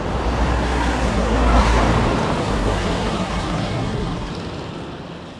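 Road traffic noise: a vehicle's low rumble swelling about one and a half seconds in, then fading away.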